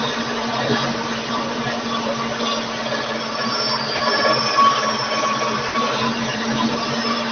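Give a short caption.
A steady low hum over faint background noise.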